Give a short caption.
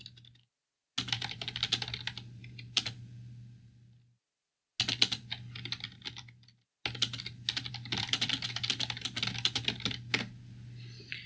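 Typing on a computer keyboard: four bursts of rapid key clicks with short silent gaps between them.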